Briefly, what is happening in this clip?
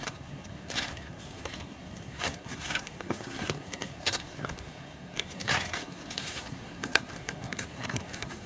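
Dry twigs and kindling being handled and laid into a stone fire pit: irregular light clicks and snaps of small sticks, with some rustling.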